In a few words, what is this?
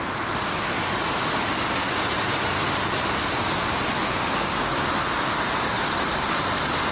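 background noise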